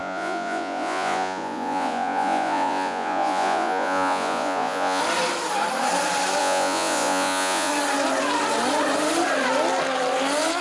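Two drift cars sliding in tandem, their engines revving up and down while the tyres squeal and skid.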